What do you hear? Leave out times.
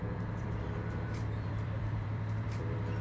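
A fishing charter boat's engine droning steadily.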